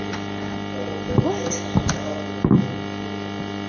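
Steady electrical mains hum, with a few short soft knocks in the middle.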